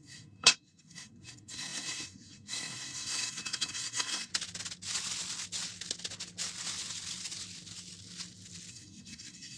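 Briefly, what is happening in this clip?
Thin plastic freezer bag rustling as leek filling is spooned into it from a metal pan with a wooden spoon, with sharp knocks of the spoon against the pan.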